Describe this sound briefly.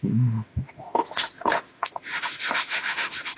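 Marker pen scribbling back and forth on paper, blacking out a line of printed text. A few separate strokes come first.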